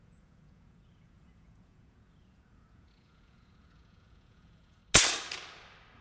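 A single shot from a suppressed AirForce Texan .457 LSS big-bore PCP air rifle, about four and a half seconds in: one sharp, loud bark that trails off over about a second.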